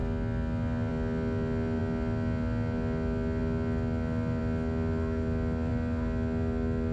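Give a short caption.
Boeing 737-800's CFM56-7B turbofan engines at climb power, heard from inside the cabin beside the wing: a loud, steady low rumble under the fan's buzzsaw, a chord of many steady tones at once.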